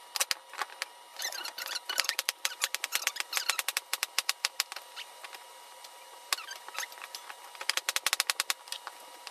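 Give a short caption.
Knife chopping vegetables on a cutting board: irregular sharp chops, some in quick runs, with squeaky crunching as the knife goes through fresh onion, pak choy, pepper and carrot.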